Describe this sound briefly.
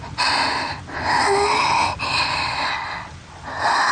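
A young woman's heavy, shaky breathing close to a binaural dummy-head microphone, about five breaths with small catches of voice, the sound of a girl trembling with fright at thunder.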